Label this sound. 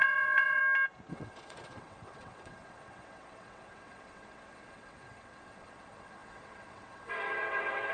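train horn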